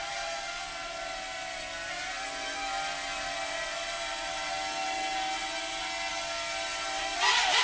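Eachine H8 Mini micro quadcopter in flight: its four small motors and propellers whine steadily, the pitch shifting a little as the throttle changes. Near the end comes a brief, louder burst of noise.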